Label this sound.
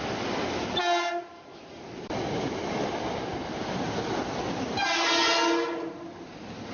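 train horn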